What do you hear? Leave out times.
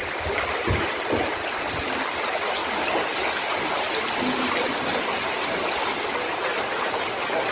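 Muddy floodwater rushing down a flooded road: a steady rushing, gurgling noise.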